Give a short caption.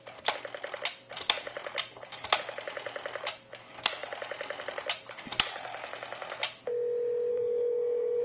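Automatic Electric Model 21 rotary telephone dialing out a number.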